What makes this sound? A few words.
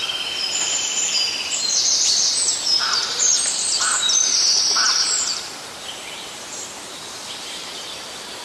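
bird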